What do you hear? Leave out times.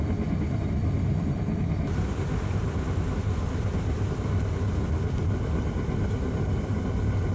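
Gas-fired foundry furnace burner running with a steady rushing noise.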